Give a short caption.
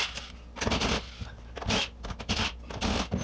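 Cordless impact driver backing screws out of a refrigerator's sheet-metal rear access panel in a string of short rattling bursts, with the metal panel clattering between them.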